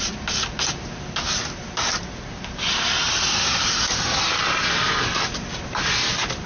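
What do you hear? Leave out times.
A plastic credit card rubbed over packing tape laid on foam board, smoothing it flat and pressing out the air bubbles.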